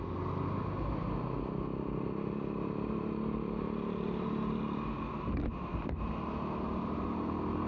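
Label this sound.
motorcycle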